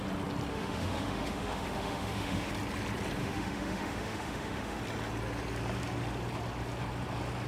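Mercury 60 outboard motor running steadily as a small boat motors away, an even engine hum over a wash of water noise.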